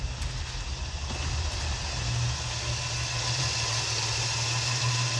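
Old sedan's engine idling with a steady low hum, growing stronger about two seconds in.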